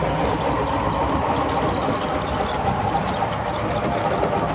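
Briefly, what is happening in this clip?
Model train passenger cars rolling past on the track: a steady noise of wheels running on the rails.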